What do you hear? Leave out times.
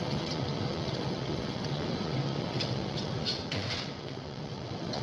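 Commercial kitchen extraction hood running with a steady rushing noise.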